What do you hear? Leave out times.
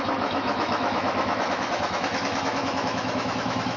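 Royal Enfield single-cylinder four-stroke motorcycle engine, freshly started, idling steadily with an even beat. Its idle screw is set a little high, so it runs at a slightly raised idle.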